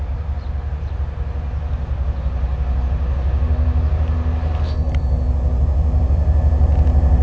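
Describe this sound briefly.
A TEP70BS passenger diesel locomotive approaching with its engine running in a deep, growing rumble.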